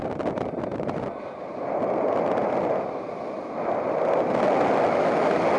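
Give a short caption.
Wind noise from the airflow of a paraglider in flight, rushing over the pilot's pod harness and the camera microphone. It is steady, swelling and easing with the turns and gusts.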